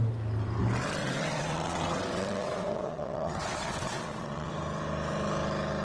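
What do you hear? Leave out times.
Audi RS6 C7's twin-turbo 4.0 V8 through a Milltek straight-pipe exhaust, very loud.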